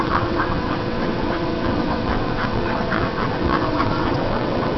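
Playing dogs, a Staffordshire Bull Terrier and a Bullmastiff, panting in quick, irregular breaths as they scuffle on grass.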